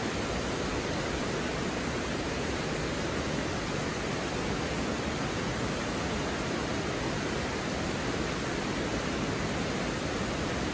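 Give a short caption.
Steady rushing roar of a waterfall.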